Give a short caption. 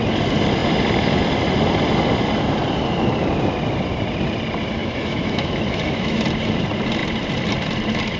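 KTM 1290 Super Adventure's V-twin engine running while riding a gravel road, mixed with steady wind and tyre noise on the camera microphone.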